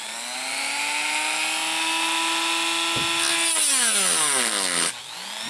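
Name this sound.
rotary tool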